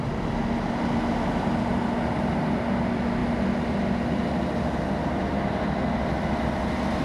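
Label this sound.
truck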